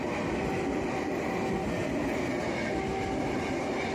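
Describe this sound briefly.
Railroad crossing alarm sounding its alternating two-tone signal.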